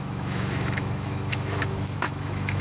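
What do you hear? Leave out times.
Ratchet wrench clicking in short, uneven bursts as the 10 mm ignition-coil bolt is loosened, over a steady low hum.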